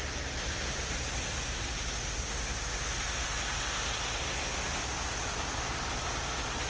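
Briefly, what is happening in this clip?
Vacuum truck running steadily.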